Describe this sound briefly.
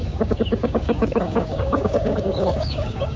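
Domestic chickens calling.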